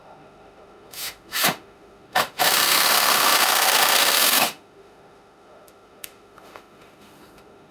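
Cordless drill-driver driving a screw into a block of wood: three short bursts of the motor, then one steady run of about two seconds that stops abruptly. A couple of faint clicks follow.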